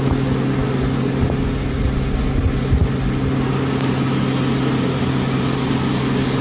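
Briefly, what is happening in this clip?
Steady low mechanical hum with a constant pitch.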